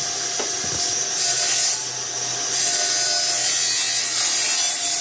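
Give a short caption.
An electric power tool works wood, its motor running steadily throughout, with four louder stretches where it cuts into the wood.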